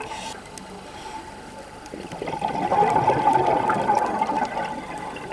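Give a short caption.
A scuba diver breathing through a regulator, recorded underwater.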